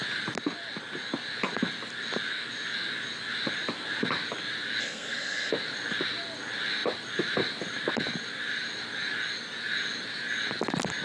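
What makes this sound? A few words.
horse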